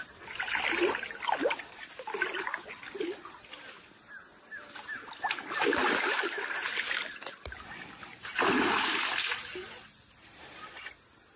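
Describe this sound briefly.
A hooked trairão (giant wolf fish) thrashing at the surface of a shallow creek, with several bursts of heavy splashing and quieter spells of trickling water between.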